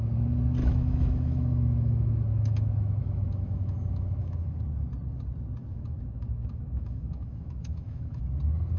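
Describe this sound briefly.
2007 LBZ Duramax 6.6 L V8 turbo-diesel heard from inside the cab with the windows up: a heavy engine drone, with the KBD 63.5 mm billet-wheel turbo's whistle climbing as it spools up and falling away several times. The turbo is pretty loud.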